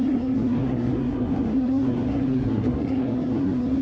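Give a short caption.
Radio-control model airplane engine running in flight, heard close from the airframe, turning a 12-inch propeller.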